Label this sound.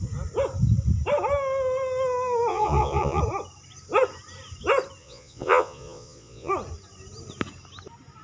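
animal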